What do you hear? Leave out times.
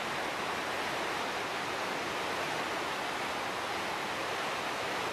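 Fukiware Falls, a broad curtain of river water spilling over a rock ledge: a loud, steady, even rush of falling water.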